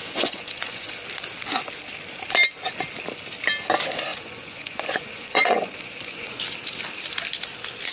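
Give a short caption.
Two whole red tilapia sizzling as they fry on a hot blackened griddle pan over a wood fire. After a few short breaks, a run of irregular sharp clicks and taps from hand food preparation over a quieter hiss.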